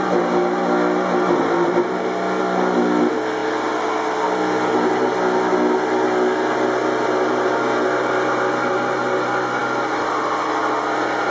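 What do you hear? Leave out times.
Electric jigsaw running steadily as its blade cuts through a thick wooden board along a curved line.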